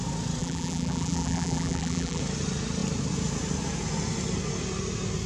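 A steady low motor rumble, like an engine running at a distance.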